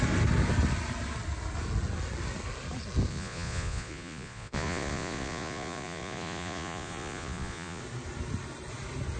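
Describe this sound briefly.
Large multi-rotor crop-spraying drone's propellers and motors.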